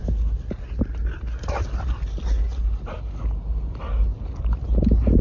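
Dogs whining, with two short whines about four and a half seconds in, over a steady low wind rumble on the microphone and scattered crunches and clicks.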